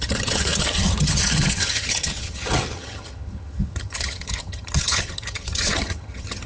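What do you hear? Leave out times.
Foil wrapper of a trading-card pack crinkling in the hands and being torn open, in several short, sharp rips.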